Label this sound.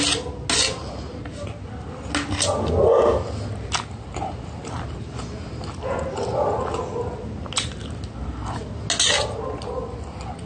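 spoon on plate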